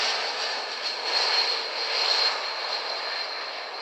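Airbus A220-300's Pratt & Whitney PW1500G geared turbofan engines on landing approach: a steady jet rush with a high whine over it. The whine drops slightly in pitch, and the sound fades over the last second or two as the aircraft moves away.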